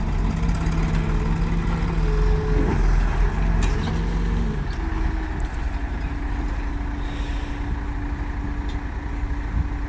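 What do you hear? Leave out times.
Diesel engines of a backhoe loader and a tractor running steadily, the engine note shifting a couple of times as the machines work.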